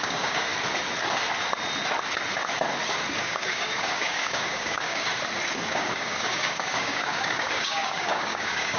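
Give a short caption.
Hail and heavy rain pelting hard ground: a dense, steady clatter of small ice impacts over the rush of rain.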